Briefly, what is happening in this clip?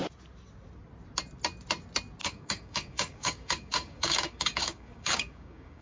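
A chipping hammer knocking slag off a fresh weld bead on a steel bracket plate.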